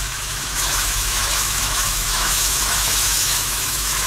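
Onion, garlic, ginger and green chilli paste sizzling in hot oil in a metal wok while being stirred with a wooden spatula. The sizzle grows louder about a second in.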